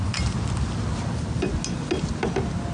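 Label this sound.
handling noise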